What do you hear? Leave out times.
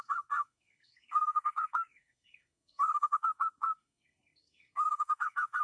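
Zebra dove singing.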